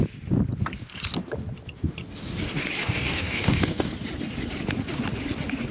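Rustling and knocks of a quilted jacket rubbing against the camera. About two and a half seconds in, a baitcasting reel begins a steady whirr, over wind and water noise.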